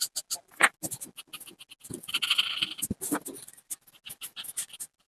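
Felt-tip marker scratching on paper in quick short colouring strokes, with one longer, higher-pitched stroke a little past halfway.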